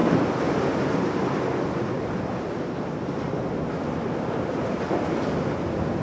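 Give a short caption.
Rushing, splashing water of spray and wake, with wind buffeting the microphone.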